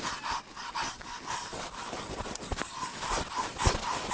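Metal curry comb scraped in repeated strokes over a horse's coat, a rhythmic rasping, with two dull thumps near the end.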